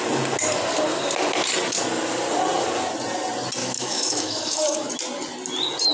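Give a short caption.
Scattered metallic clinks and clicks from a washing machine's suspension rod and coil spring being handled and clamped in locking pliers to stretch the sagging spring.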